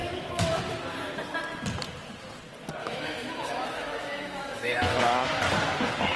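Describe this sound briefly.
Footballs thudding and bouncing on a sports-hall floor as they are kicked, amid many overlapping voices in a large hall.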